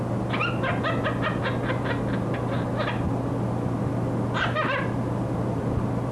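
Quaker parrot imitating human laughter: a rapid run of short ha-ha calls, about five a second, then a louder burst of calls near the end. A steady low hum and hiss of static from the old recording run underneath.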